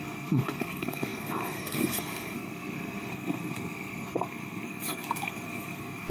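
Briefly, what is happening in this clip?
Steady room hum with faint sounds of drinking from a plastic bottle.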